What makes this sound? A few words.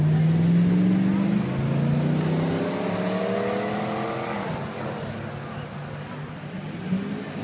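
truck engine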